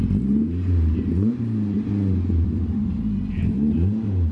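Race truck's engine revved up and down about four times in quick blips, loud and deep.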